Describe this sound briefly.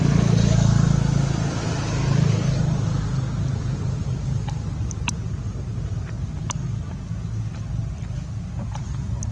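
Road traffic.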